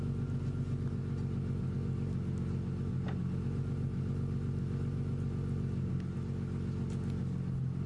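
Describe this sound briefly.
BMW E36 M3 straight-six idling steadily through a Supersprint racing exhaust (headers, non-resonated mid pipes and racing muffler), heard close at the twin tailpipes. A few sharp ticks stand out over the idle now and then.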